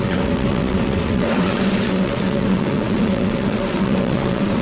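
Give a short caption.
Steady machine hum of kitchen equipment.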